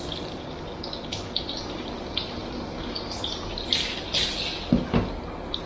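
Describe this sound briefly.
Water running from a handheld shower sprayer onto hair in a shampoo basin, with dripping and small splashes throughout.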